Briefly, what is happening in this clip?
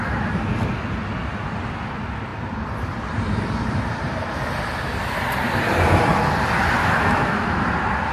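Road traffic passing.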